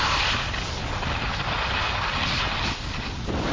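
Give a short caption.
Wind buffeting the camera microphone during a downhill ski run.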